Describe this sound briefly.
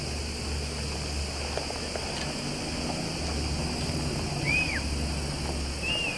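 Steady, high-pitched insect chorus over a low rumble.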